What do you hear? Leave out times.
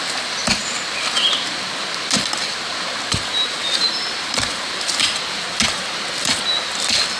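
Wooden-handled hand hoe chopping into loose soil.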